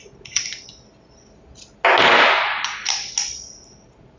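Metal flashlights being handled: a few light clicks, then a sudden loud clack about two seconds in that fades over about a second, followed by three quick clicks.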